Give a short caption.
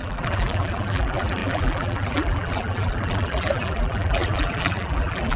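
Outdoor water ambience: a steady wash of trickling, flowing water over a low rumble, with a couple of faint knocks.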